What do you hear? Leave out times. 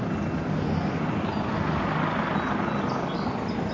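Twin turbocharged piston engines and propellers of a Cessna 320E Skynight droning steadily at low power through touchdown and the landing rollout, heard at a distance.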